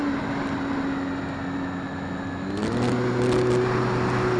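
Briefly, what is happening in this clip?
Electric motor and propeller of an Art-Tech Cessna 182 500-class RC plane, heard from on board.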